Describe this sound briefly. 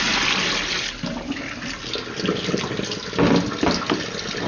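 Tap water running into a stainless steel sink while chicken feet are rinsed in a plastic colander, with splashing and a few sharp knocks as they are handled.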